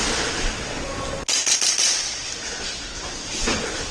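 Airsoft pistol firing a rapid string of about four shots, sharp snapping cracks over about half a second, beginning about one and a half seconds in.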